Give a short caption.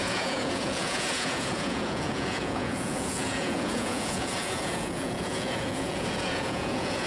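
Double-stack intermodal freight train of container well cars rolling past close by: a steady rumble of steel wheels on rail.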